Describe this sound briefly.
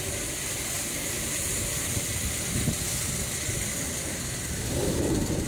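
Wind buffeting the phone's microphone.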